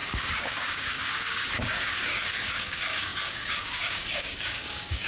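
English bulldog puppy panting softly, with a few faint soft thumps.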